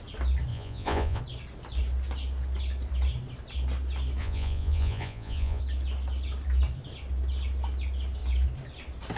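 Small birds chirping over and over, short high notes that fall in pitch, about two or three a second, over a low rumble that comes and goes.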